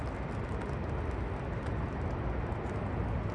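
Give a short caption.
Steady rainy-day city noise: a low, even rumble of traffic with a constant hiss of rain and faint scattered ticks of drops.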